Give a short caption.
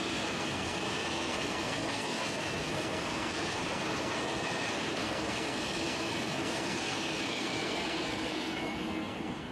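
Diesel locomotive passing at the head of a long train of empty flat wagons.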